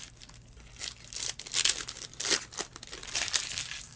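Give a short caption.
Trading-card pack wrappers being torn open and crinkled by hand, with cards rustled and stacked.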